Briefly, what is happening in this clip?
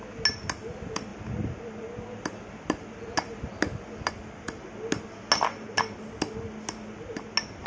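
Stone pestle pounding broken slate pencils in a stone mortar.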